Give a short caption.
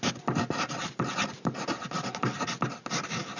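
Pen writing on paper.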